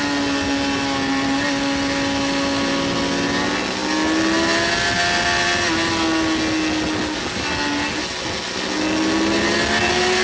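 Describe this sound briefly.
Kawasaki ZX-6R's inline-four engine running hard on track, heard onboard with wind rush, its pitch rising and falling with throttle and gear changes.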